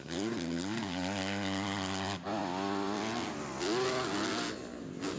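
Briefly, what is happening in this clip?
Yamaha YZ250F four-stroke motocross bike engine.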